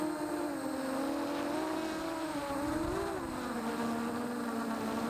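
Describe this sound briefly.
FPV multirotor drone's motors and propellers buzzing, the pitch rising and falling with throttle.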